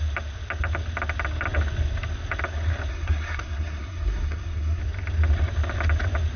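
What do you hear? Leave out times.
1987 Suzuki SJ413 off-roader driving over a rutted, muddy forest trail.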